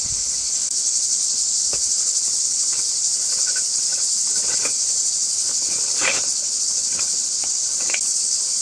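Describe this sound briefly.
Steady high-pitched chorus of insects, with scattered light knocks as hollow bricks are set down on gravel.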